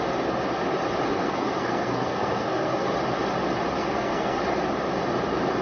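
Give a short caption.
Steady rush of ocean surf breaking on a sandy beach, slowly swelling and easing.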